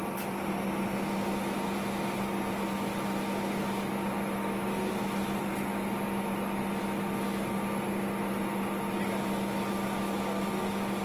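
Steady drone inside an Airbus A320 cabin: the rush of the ventilation air over a constant low hum and a faint higher whine from the aircraft's machinery, with one light click just after the start.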